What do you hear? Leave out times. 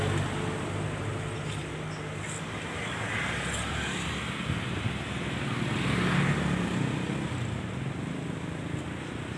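Road traffic: motor vehicles passing on a street, with engine hum and tyre noise that swells and fades several times.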